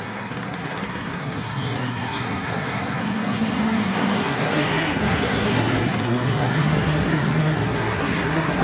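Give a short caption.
Boeing 737-800 airliner's CFM56-7B jet engines at takeoff thrust.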